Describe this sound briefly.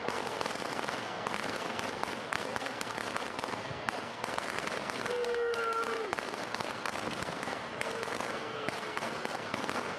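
A Zena 500-shot firecracker mat going off, its heavy crackers firing one after another in a rapid, unbroken string of bangs.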